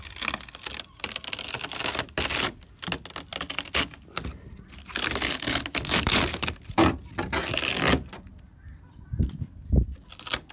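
Brittle old resin crackling and scraping in irregular bursts as it is picked and peeled off a fiberglass boat hull by hand. The resin was laid over holes without fiberglass and has dried hard and separated from the hull, so it flakes away. The bursts die down near the end, leaving a few low thumps.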